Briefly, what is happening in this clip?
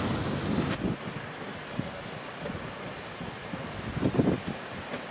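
Narrow-gauge (760 mm) forest-railway steam locomotive hissing steam.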